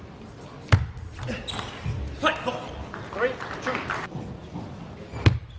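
Celluloid-free plastic table tennis ball struck by paddles and bouncing on the table during a rally, in a large hall. The sharpest hits come a little after one second and again near the end, with lighter hits between.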